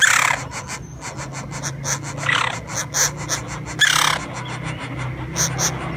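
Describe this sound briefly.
Woodpecker chick, a green-barred woodpecker, calling from its nest hole in a tree.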